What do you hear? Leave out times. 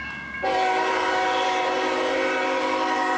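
Grade-crossing warning bell ringing in a steady pulse.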